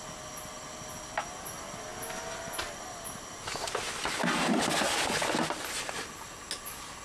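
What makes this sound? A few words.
bag handling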